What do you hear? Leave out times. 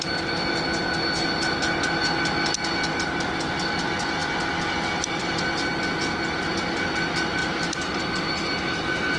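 CSX diesel locomotives running slowly past with a steady engine hum.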